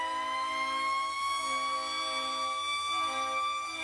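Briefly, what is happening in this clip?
Fire engine siren falling in pitch.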